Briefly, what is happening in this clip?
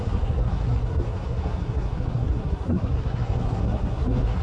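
Motorcycle riding along the road: a steady engine hum under low road and wind rumble, with a few short knocks.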